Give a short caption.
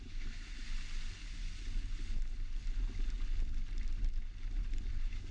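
A Jeep driving, heard from a camera on its outside mirror: a heavy, continuous low rumble of engine and wind buffeting the microphone.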